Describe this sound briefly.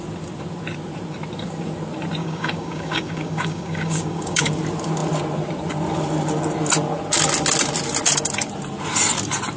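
Close-up chewing and biting of a soft taco.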